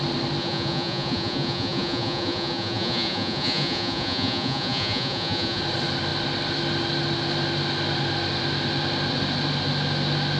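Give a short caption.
Steady interior running noise of an elevated metro train in motion, heard inside the car.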